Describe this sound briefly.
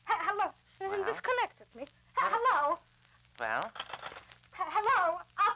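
Speech only: a voice speaking in short phrases with brief pauses between them, over a faint steady low hum.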